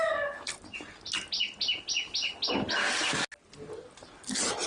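The tail of a rooster's crow, followed by a small bird giving a quick run of about six high chirps. A loud burst of noise cuts off suddenly at about three and a half seconds, and a shorter burst of noise comes about a second later.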